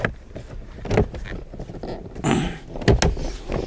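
Plastic lower dashboard cover of a Peugeot 306 being pushed into place, its clips knocking and snapping into the metal brackets, with some plastic rubbing. It gives a few scattered knocks and clicks, the sharpest pair about three seconds in.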